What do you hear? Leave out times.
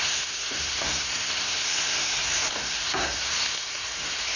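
Chicken pieces sizzling steadily in hot oil in a nonstick frying pan.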